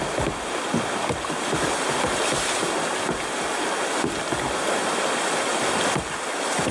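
River rapids rushing steadily around kayaks, with scattered short splashes and knocks of paddles and water against the plastic hulls.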